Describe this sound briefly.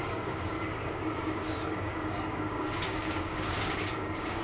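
Cabin noise inside a moving Renault RVI PR 100.2 city bus.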